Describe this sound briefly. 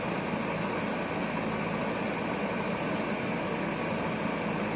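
Diesel engine of a JCB 3DX backhoe loader running steadily while its backhoe arm digs into the hillside.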